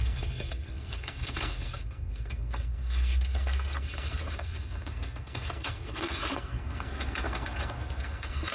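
A folded sheet of letter paper being handled and unfolded, rustling with a series of sharp crackles, the loudest about five and a half seconds in and again near the end, over a steady low hum.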